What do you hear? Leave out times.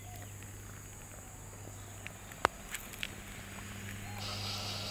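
A cat pawing at a smartphone lying on concrete: a few sharp taps and clicks.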